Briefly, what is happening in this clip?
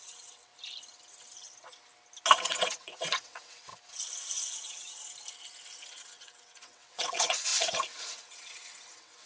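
Distilled water poured from a plastic squeeze bottle into the cells of a lead-acid battery, topping up a battery low on water. It comes in several separate pours and trickles, with short knocks of handling between them.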